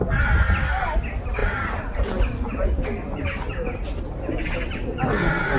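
Crows cawing: several harsh calls about half a second long, the strongest near the start and near the end.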